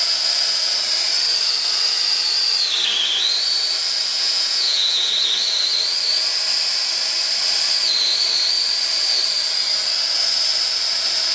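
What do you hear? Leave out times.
Air-acetylene brazing torch flame hissing with a steady high whistle while it heats a copper pipe to braze a patch over a hole. The whistle dips briefly in pitch a few times.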